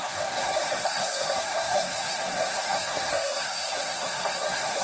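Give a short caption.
Stepper motors of a LongMill CNC machine driving a diode laser head through an engraving job, whining in short rising and falling notes as the head traces lettering, over a steady hum.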